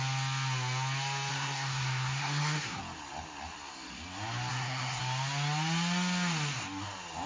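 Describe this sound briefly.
Two-stroke chainsaw running hard while cutting through a felled coconut palm.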